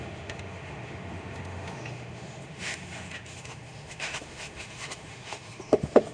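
Light metal clicks and scrapes from a steel rod and bar worked against a truck diesel engine's parts during teardown, with a few sharper metal taps near the end. A low hum sits underneath at the start.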